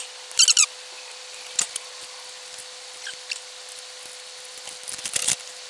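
Small squeaks and clicks of hand work on a thin electrical cable with an improvised stripping tool: a couple of sharp, squeaky snips a little under half a second in, a few faint ticks, then a cluster of clicks about four and a half seconds in as a small plastic monitor housing is handled.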